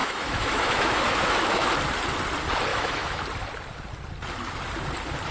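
Rushing water noise, like pool water features spilling into the pool, over a low steady rumble. It swells to a peak about one and a half seconds in, drops suddenly, then builds again toward the end.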